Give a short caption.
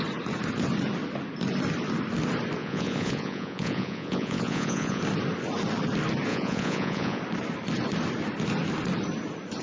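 Basketball game in play: many short, irregular knocks and thuds over a steady background noise.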